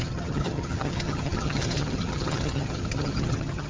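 Mountain bike rattling and clicking over a rocky trail at speed, with a steady low rumble of wind on the camera mic. The clatter includes the drivetrain of a rear derailleur ridden with its clutch switched off, which the rider blames for the gears skipping.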